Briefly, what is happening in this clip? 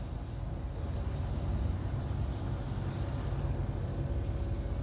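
Electric commuter train running with a low rumble and a steady motor hum.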